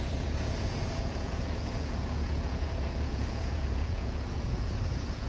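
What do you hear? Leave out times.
A 1992 International truck's Cummins diesel engine idling steadily.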